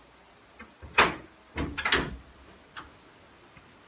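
Chevelle hood being unlatched and raised: a sharp metal clunk about a second in, two or three more clunks close together around two seconds, then a couple of light clicks.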